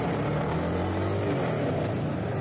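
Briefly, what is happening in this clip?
Motorcycle engine running on the move, under a rush of wind and road noise.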